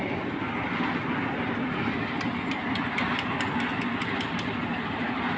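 An engine running steadily, with a quick run of light clicks or rattles from about two seconds in.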